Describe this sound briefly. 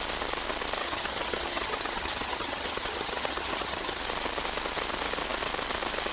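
Steady crackling static hiss with a thin high-pitched whine, from the audio channel of an analog 1.2 GHz FPV video link.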